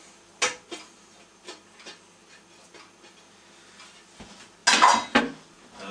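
Kitchenware clinking as chopped shallots are scraped off a plate into a cooking pot: a few light taps in the first two seconds, then two louder clatters of a plate or pan about five seconds in.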